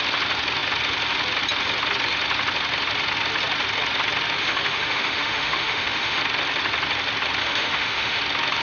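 Vintage tractor engine running steadily under load as it pulls a plough through stubble, easing slightly just before the end.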